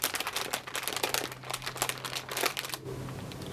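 A small plastic packet being crinkled and crumpled in the hands, a dense irregular crackling that thins out about two and a half seconds in.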